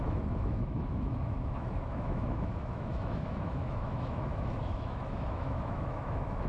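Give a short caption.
Wind buffeting a bike-mounted action camera's microphone during an e-bike ride, with steady rumble from riding and a faint steady mechanical whine.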